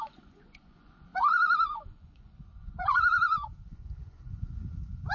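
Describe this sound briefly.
Common loon giving its tremolo call over and over.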